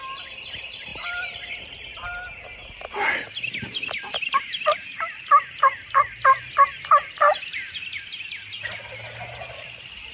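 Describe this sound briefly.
Wild turkeys calling.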